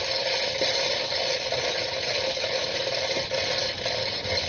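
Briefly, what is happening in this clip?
Hand-operated chain hoist being worked steadily, its ratchet pawl clicking rapidly and continuously as it lifts a flax (harakeke) plant's root ball out of the ground on a sling.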